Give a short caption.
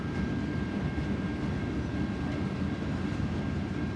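Empty open-top hopper cars of a freight train rolling past.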